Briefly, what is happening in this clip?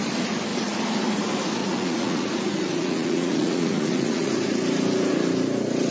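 Steady noise of passing road traffic, with vehicle engines running.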